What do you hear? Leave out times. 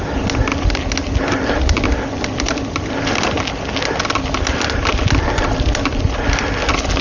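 Bicycle rolling over a rough dirt and gravel trail: tyres crunching and the frame and chain rattling with many irregular knocks over the bumps, over a steady hum and some wind rumble.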